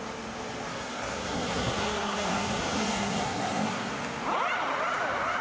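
Ambulance van driving off with its engine running. About three-quarters of the way through, its siren switches on, a quick repeating up-and-down wail.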